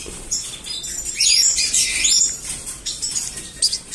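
Nestling finches (canary chicks and a goldfinch chick in a nest cup) begging with rapid, high-pitched cheeps while being fed from a syringe. The calls come in clusters, busiest from about one to two and a half seconds in.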